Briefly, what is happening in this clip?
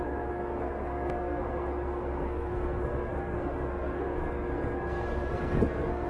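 A JR 113 series electric train idling at a platform.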